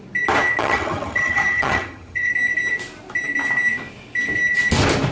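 Oven timer on an electric range beeping steadily, about one long high beep a second: the signal that the cooking time is up. Several sharp knocks and clatters sound over it, the loudest about five seconds in.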